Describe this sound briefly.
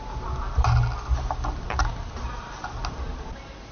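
Hex key and fingers working on a Floyd Rose locking tremolo bridge, making a handful of small, scattered metallic clicks and taps.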